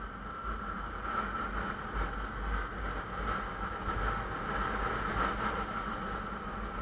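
Motorcycle riding steadily at road speed: a continuous engine drone with a low, gusty wind rumble on the microphone.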